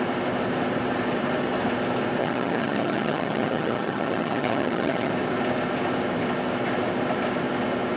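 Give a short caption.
GE Dual Wave microwave oven running: a steady, even hum with fan noise and no change in level.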